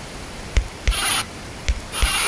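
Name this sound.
rubbing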